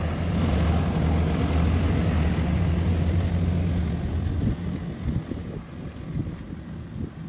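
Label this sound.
combine harvester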